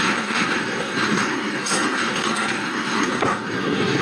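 Small steel machine parts handled and shifted on a wooden workbench: light metallic clicks and taps, with a brief high ring about two seconds in and a sharper knock near the end, over a steady background hiss.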